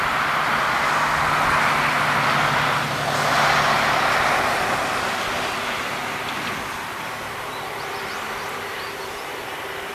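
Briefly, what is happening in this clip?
Airbus A380-861's four Engine Alliance GP7270 turbofans at takeoff thrust during the takeoff roll.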